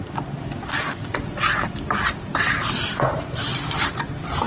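Thick flour batter being beaten in a stainless steel bowl: irregular wet swishes, with a sharp click against the bowl a little past three seconds in.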